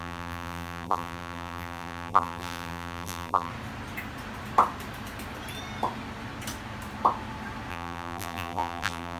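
Short high peeps from an animal, repeated evenly about once every second and a quarter.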